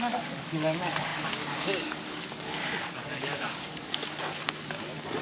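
Indistinct background voices: people talking and calling out at a distance, with no clear words.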